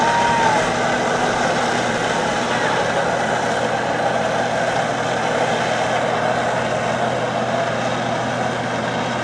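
Personal watercraft engine running steadily under load to power a flyboard, with the rush of water forced out through the board's jets. The noise is loud and even throughout.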